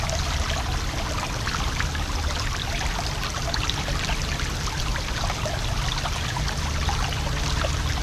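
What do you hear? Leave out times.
Small shallow forest brook babbling and trickling over stones, a steady even flow.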